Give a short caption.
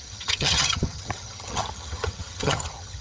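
Three sharp thumps, like car doors shutting.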